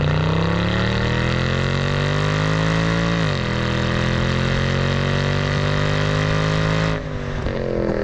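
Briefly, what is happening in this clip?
Mercedes-Benz C63 AMG (W204) 6.3-litre V8 accelerating hard, heard close to the exhaust tips.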